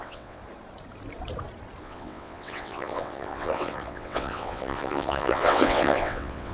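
Shallow seawater sloshing and splashing around the legs of someone wading, irregular and getting louder from about two and a half seconds in.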